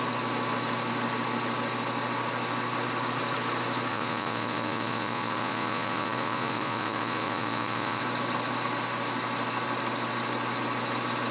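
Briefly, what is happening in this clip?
Metal lathe starting up suddenly and running steadily with a constant gear whine while a carbide tool turns a steel bar.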